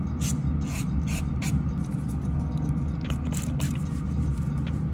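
Soft nail buffer rubbed lightly over a fingernail in short, irregular scratchy strokes, over the steady low hum of a nail-desk dust collector fan.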